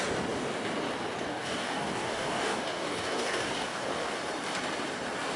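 Freight train's autorack cars rolling past below: steady, loud wheel-on-rail rumble and clatter. A faint high wheel squeal runs for a second or so about three seconds in.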